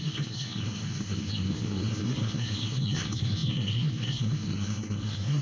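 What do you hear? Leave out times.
Outdoor ambience.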